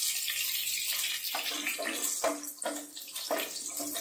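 Hot oil sizzling steadily as whole spices and crushed garlic fry in a pot. From about a third of the way in, a wooden spatula scrapes the pan in short strokes about twice a second.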